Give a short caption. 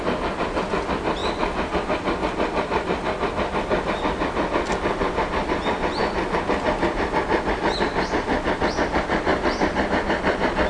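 D51 200 class 2-8-2 steam locomotive working hard, its exhaust beating in a fast, steady rhythm of chuffs that grows steadily louder as it approaches.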